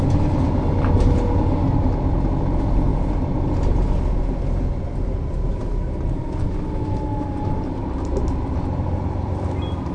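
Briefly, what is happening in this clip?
MAN Lion's City NÜ 273 city bus's diesel engine idling steadily at a standstill, with occasional sharp clicks over it.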